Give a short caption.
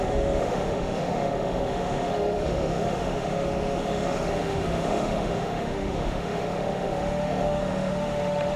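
ATV engine running steadily under way, its note wavering a little up and down with the throttle.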